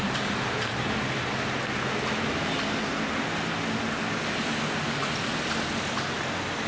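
Traffic on a busy multi-lane city street: a steady wash of engine and tyre noise from passing cars and motorbikes, with a low engine drone that eases off about halfway through.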